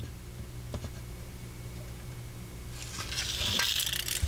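Low steady hum with a faint tick or two. About three seconds in, a short scraping rustle as the tape measure is pulled off the grey plastic fuselage part and hands handle the part.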